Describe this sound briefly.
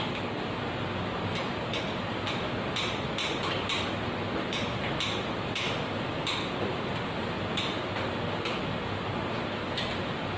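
Irregular sharp metal taps of a chisel working out the broken-off thread of a two-way valve stuck inside a wall water-supply fitting, over a steady rushing noise.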